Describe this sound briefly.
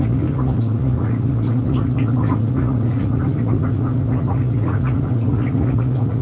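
Aquarium equipment running.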